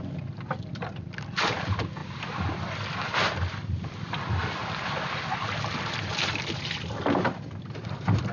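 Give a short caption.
A net trap being hauled by hand over the side of a small wooden outrigger boat: rustling net, water and scattered knocks against the hull.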